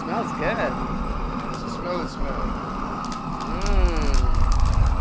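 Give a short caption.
A hand-held propane torch runs steadily as its flame is played over chiles on a grill grate to blister them.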